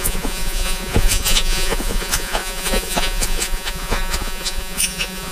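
Small metal hand tools and shifter parts clicking and clinking irregularly as the shifter is worked on in the car's centre console. The loudest click comes about a second in.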